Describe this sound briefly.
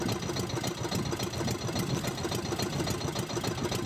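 Motorized outrigger boat's engine running steadily at an even speed, with a rapid, unbroken firing rhythm.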